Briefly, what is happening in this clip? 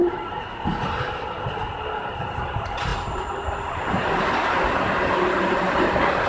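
Cab sound of a CAF FE-07 steel-wheeled metro train.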